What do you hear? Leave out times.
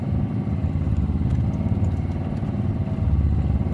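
The engine of a small fishing boat running steadily, a low even hum.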